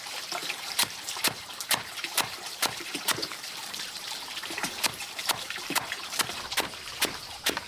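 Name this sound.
cleaver chopping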